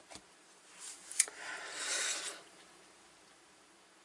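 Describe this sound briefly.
Cards being handled on a table: a few faint ticks.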